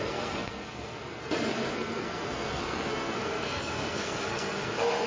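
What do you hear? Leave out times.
Injection moulding machine running a cycle on a six-cavity PET preform mould: a steady machine noise.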